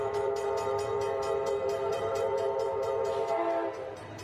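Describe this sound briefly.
Model Amtrak locomotive's sound system blowing a chime horn in a grade-crossing pattern of long blasts with one short blast between.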